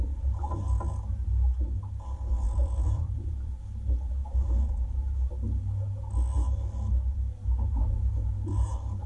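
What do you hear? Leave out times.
Steady low rumble of a fishing boat at sea on a deck-mounted camera.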